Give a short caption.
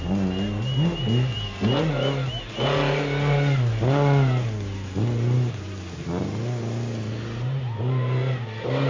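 Lada 2101 rally car's four-cylinder engine revving hard, the pitch repeatedly climbing and dropping with gear changes and throttle lifts.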